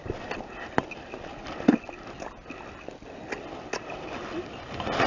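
Boots crunching and scuffing on snow-covered lake ice as someone walks, with scattered small ticks and knocks, a sharper knock about one and a half seconds in, and a longer scraping crunch about four and a half seconds in.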